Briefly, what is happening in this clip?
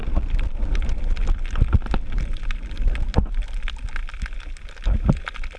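Underwater sound picked up by a GoPro inside its waterproof housing: a low rumble of moving water with frequent sharp clicks and crackles.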